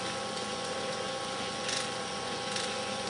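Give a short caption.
Cine film projector running: a steady motor hum with several constant whining tones under a fast, irregular mechanical clatter from the film mechanism.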